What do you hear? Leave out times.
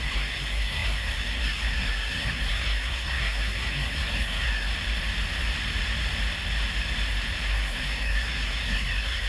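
Steady road noise of a car driving along: a constant low rumble with a hiss of tyres and wind.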